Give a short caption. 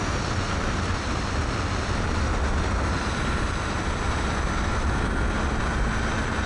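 Electric motor and propeller of a ParkZone T-28 radio-controlled model plane, heard from a camera mounted on the plane: a steady whine under heavy air rush.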